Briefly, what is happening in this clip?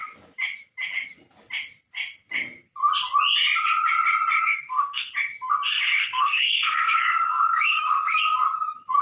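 Chestnut-rumped babblers calling in a lure recording used for bird trapping. Quick runs of low notes alternate with held whistled notes over higher chattering.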